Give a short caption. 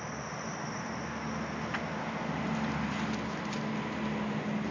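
Steady outdoor street background noise.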